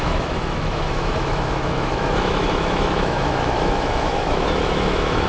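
KTM RC sportbike's single-cylinder engine running steadily while riding at cruising speed, heard from the rider's seat over a steady rush of wind and road noise.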